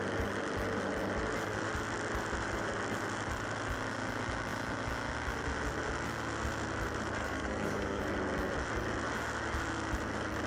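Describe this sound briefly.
Motorcycle engine running at road speed, its note rising and falling a little with the throttle, under heavy steady wind noise on the microphone.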